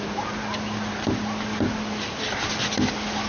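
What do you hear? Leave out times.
Scattered sharp clicks and knocks.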